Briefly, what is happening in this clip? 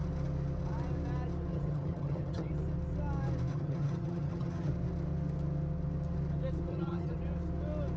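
A fishing boat's engine and hydraulic gurdies run with a steady low drone and constant hum tones.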